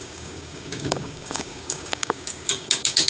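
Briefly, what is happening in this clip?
Sharp metal clicks and clinks of a wrench being fitted onto an AR-15 barrel nut.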